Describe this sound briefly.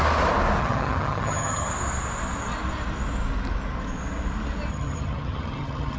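Road traffic on a city street.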